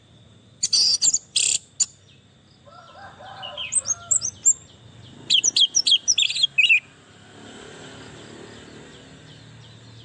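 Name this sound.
thrush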